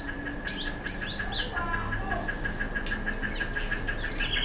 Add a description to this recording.
Esta gravação foi feita as 8 horas da manha, no quintal residencial localizado no centro da cidade de Cruz Das Almas Recôncavo da Bahia. O aparelho realizado para a captação de audio foi um PCM DR 40.